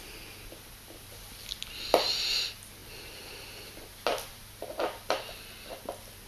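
Yorkshire terrier puppy gnawing a chew: soft, scattered clicks and knocks of teeth on the chew. About two seconds in comes the loudest sound, a sharp knock followed by a brief high squeak.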